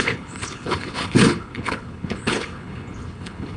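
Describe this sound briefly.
Knocks and clatter of a box solar oven being opened by hand, its reflector panel and lid handled.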